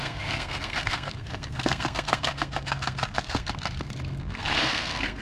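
A dog crunching dry kibble, a quick, even run of sharp crunches, with a short rustling burst near the end and a steady low hum underneath.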